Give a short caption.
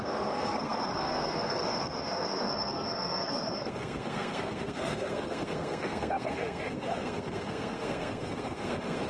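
Bernina Express train running, heard through an open carriage window: a steady running noise.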